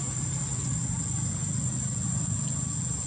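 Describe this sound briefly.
Outdoor ambience: insects trilling steadily at one high pitch over a low rumble.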